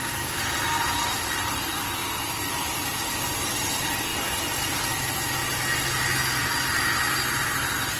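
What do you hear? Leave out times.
Band sawmill cutting through a large teak log: a steady rasp of the blade in the wood over the machine's low hum.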